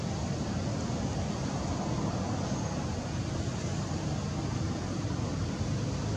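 Steady outdoor background noise, even in level and heaviest in the low range, with no distinct event or animal call standing out.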